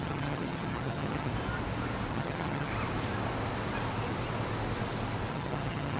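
Steady low drone of a U.S. Navy E-2 Hawkeye's twin turboprop engines and propellers flying past, heard under an even rushing noise.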